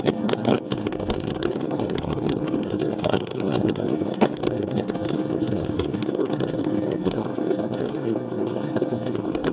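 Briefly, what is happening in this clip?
Steady rush of wind and road noise while riding a road bicycle, with frequent small clicks and rattles throughout.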